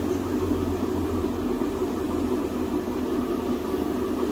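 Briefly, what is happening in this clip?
Compressed-air paint spray gun hissing steadily as it sprays paint, over the steady running of its air supply.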